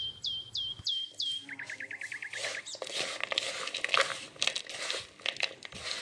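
Chopped roasted nuts and white chocolate chunks being tossed by hand in flour in a plastic bowl: faint, dry, irregular crunching and rustling from about two and a half seconds in. Before that, a bird chirps a quick run of falling notes, then a faster trill.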